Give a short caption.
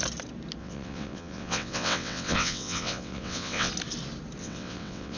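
Scattered clicks, taps and scrapes of food being handled.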